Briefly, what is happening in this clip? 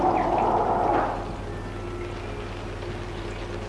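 Nature soundscape of running, trickling water under a faint steady hum.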